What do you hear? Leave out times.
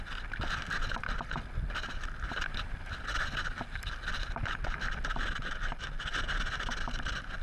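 Mountain bike rattling over a rough, dusty dirt trail at speed: a continuous dense run of small knocks and clatter from the bike, with louder jolts now and then.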